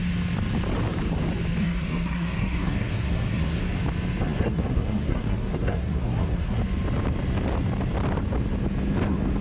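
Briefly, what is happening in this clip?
Kawasaki Z900RS Cafe's inline-four engine running steadily at road speed, its note shifting slightly in pitch a few times. Heavy wind rushes across the microphone over it.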